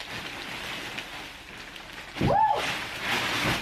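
Plastic bag crinkling and rustling as it is handled and dug through, with two sharper rustles in the last second.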